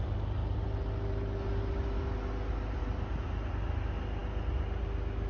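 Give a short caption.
Cat 6NZ (C15) inline-six diesel engine of a Western Star 4900SB truck idling steadily.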